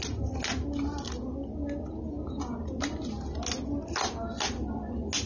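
A handful of sharp clicks and crackles as the thin metallic foil shield along the edge of an LED TV panel is bent and handled by fingers. The loudest pair of snaps comes a little after three and a half seconds in.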